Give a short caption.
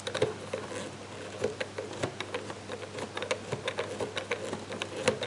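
Number wheels of an ABUS Tresor Chain Catena Combo 1385 four-wheel combination bike lock clicking as a thumb turns them notch by notch, feeling for the gates. The clicks are faint, quick and irregular.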